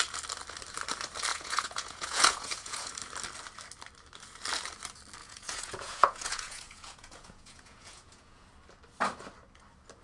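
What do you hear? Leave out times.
Plastic shrink-wrap and a foil pack wrapper crinkling and tearing as a sealed trading-card box is unwrapped, in faint, irregular crackles.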